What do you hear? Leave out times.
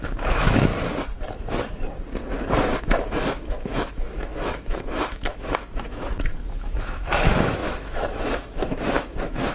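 Biting and chewing a block of squeaky powdery refrozen ice dusted with matcha powder: close-up crisp crunching.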